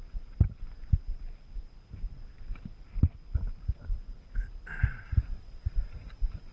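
Irregular low thuds of a hiker's footsteps on a dirt trail, picked up through a body-worn GoPro camera, with a brief brush of ferns and grass about four and a half seconds in.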